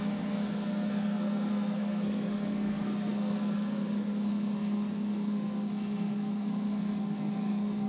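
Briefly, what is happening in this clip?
Boat's air conditioning unit running with a steady, even hum.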